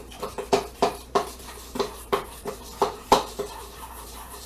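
Spoon clinking and scraping against a stainless steel mixing bowl while stirring a thick, gluey paste, with sharp irregular clinks about three times a second; the loudest comes a little past the middle.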